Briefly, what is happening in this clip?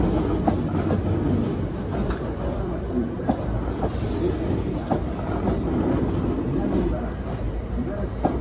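Hankyu 8300 series electric train with a Toyo IGBT inverter arriving and slowing at a platform.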